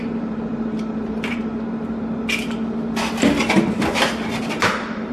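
Eggshells clicking and tapping as eggs are cracked and separated by hand over a plastic container, a few sharp taps scattered through, the strongest just past the middle and near the end, over a steady low hum.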